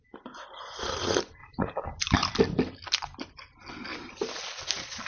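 Close-up eating sounds: a sip of tea about half a second in, then soft chewing of fried-dough baursaki with small wet mouth clicks.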